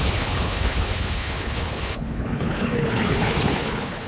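War-film battle sound: a loud rushing roar that cuts off abruptly about two seconds in, followed by a propeller aircraft passing with a few short falling whines.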